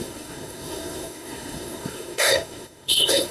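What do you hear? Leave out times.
Short, scattered rubbing and tapping sounds of gloved hands working on a pickup truck's front fender and bumper.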